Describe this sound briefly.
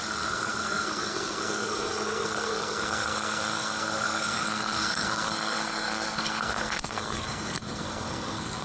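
Magni M16 autogyro in flight: its engine and pusher propeller run with a steady drone, under a constant rush of wind in the open cockpit.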